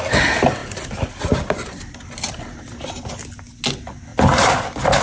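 Rustling and crinkling of packaging as a subscription box is opened and its plastic-wrapped contents are handled. There are a few light clicks, and a louder burst of rustling comes a little over four seconds in.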